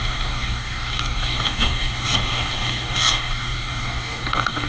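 Handling noise of a handheld camera being carried: a steady low hum under faint rustle, then a quick run of four sharp clicks near the end.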